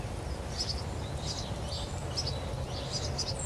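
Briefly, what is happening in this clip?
Small garden birds chirping.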